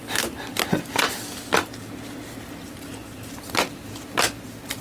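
A stack of trading cards being thumbed through by hand, each card slid off the stack with a short crisp click. About seven clicks at uneven intervals, four in the first two seconds and three more near the end.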